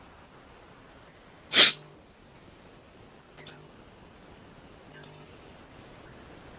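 One short, loud burst of noise about one and a half seconds in, over quiet room tone, followed later by two faint double clicks.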